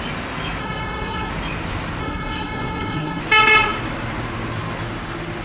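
Steady road-traffic hum with a short double honk of a vehicle horn about three and a half seconds in, and another horn toot starting right at the end.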